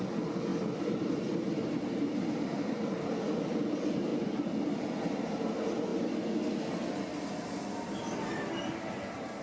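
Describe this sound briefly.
Double-deck Renfe Cercanías electric commuter train running past along the platform, with a steady hum of motors and rolling wheels.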